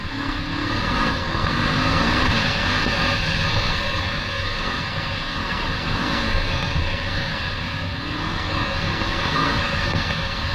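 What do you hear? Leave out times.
Trail motorcycle's engine running while riding a rough dirt track, revving up and dropping back again and again as the throttle is worked. Scattered knocks and rattles come from the bike over the bumps.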